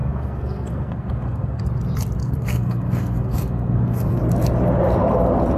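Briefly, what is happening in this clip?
A person biting and chewing crunchy food close to the microphone.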